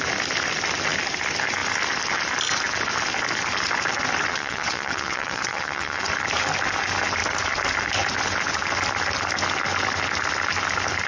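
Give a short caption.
Eggplant and hilsa fish curry simmering in a pan: a steady dense bubbling with fine sizzling pops.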